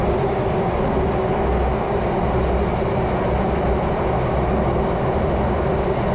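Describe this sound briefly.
Singapore MRT train pulling away from a station, heard from inside the carriage.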